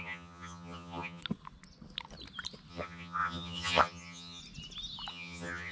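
Small splashes and drips of water close to the microphone as a largemouth bass is held at the surface and released, with one louder splash about four seconds in.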